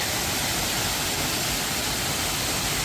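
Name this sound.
waterfall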